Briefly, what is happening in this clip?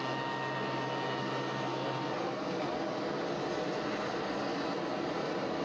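Homebuilt propane-fed jet engine running with a loud, steady rushing roar.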